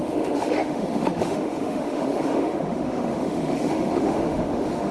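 Longboard wheels rolling fast over asphalt: a steady rolling noise with a few short clicks, the clearest about a second in.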